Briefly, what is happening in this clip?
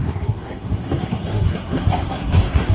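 Freight train of enclosed autorack cars rolling past close by, its wheels rumbling and clacking over the rail joints. The sound grows louder.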